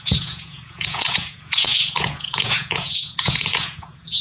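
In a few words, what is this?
dry leaves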